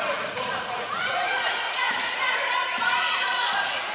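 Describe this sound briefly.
Basketball bouncing on a hardwood court during live play, with players calling and shouting over it. The sound carries the boomy reverberation of a large sports hall.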